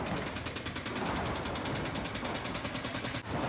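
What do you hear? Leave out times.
Paintball markers firing in rapid, continuous strings of shots.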